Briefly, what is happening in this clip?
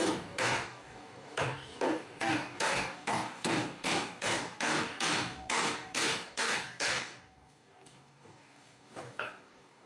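A nail is driven into the wooden keyboard stand by striking it with an iron rod used as a hammer.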